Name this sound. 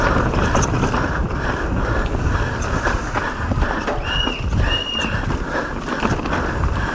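mountain bike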